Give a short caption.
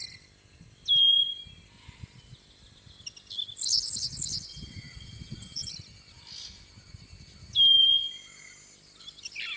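Several small birds chirping and singing in quick, overlapping phrases of short high notes.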